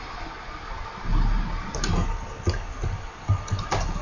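A few sharp computer mouse clicks, the loudest near the end, over faint low background noise.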